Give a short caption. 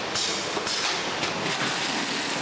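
Factory packing machinery running.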